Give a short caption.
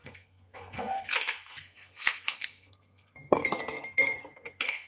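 Glassware and dishes knocking and clinking on a table in a string of separate clatters, as a glass mug and a plate are set down and a drink is poured from a plastic bottle into the mug.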